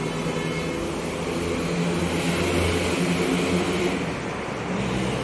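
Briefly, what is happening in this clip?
Busy road traffic: motor vehicles running past.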